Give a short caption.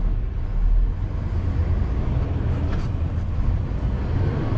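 Hino 500 truck's diesel engine running steadily under way, heard from inside the cab.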